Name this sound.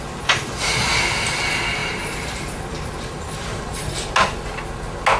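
clock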